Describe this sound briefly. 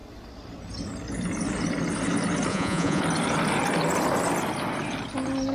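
Homebuilt wooden tank driving over grass: its twin NPC Black Max electric drive motors hum steadily and the wooden-slat tracks rattle.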